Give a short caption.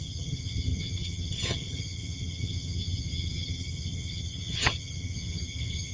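A steady insect chorus with a rapid pulsing high chirp, over low rumble.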